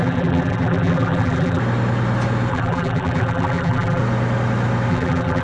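Diesel engine of a Reichdrill T-650 W water well drilling rig running steadily at a constant speed, a loud, even low drone.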